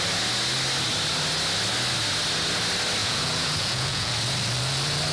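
Engines of several full-size demolition derby cars revving and running together, very loud, their pitch rising and falling as the drivers accelerate and push.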